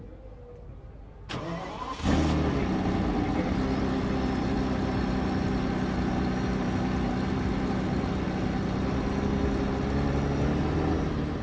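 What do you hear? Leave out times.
Two V12 supercar engines start up one after the other.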